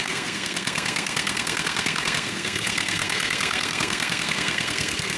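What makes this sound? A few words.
tractor engine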